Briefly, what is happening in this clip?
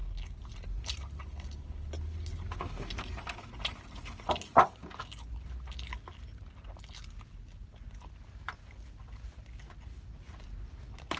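Close-miked eating sounds: a person chewing soft bread, with wet mouth noises and scattered sharp clicks and smacks.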